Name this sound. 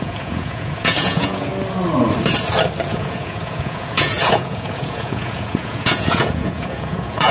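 spatula stirring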